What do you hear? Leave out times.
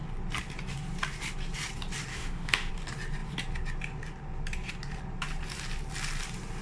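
Foam packing wrap and plastic packaging being handled and pulled from a small cardboard box. It makes irregular crinkling, rustling and scraping sounds over a steady low hum.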